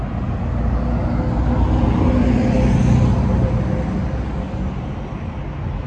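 Street traffic: a motor vehicle passes close by, its engine hum and tyre noise rising to a peak about two and a half seconds in, then fading into steady traffic noise.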